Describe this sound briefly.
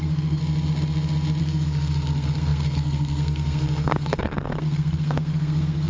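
Steady, unchanging drone of a model airplane's motor heard from a camera on board the plane.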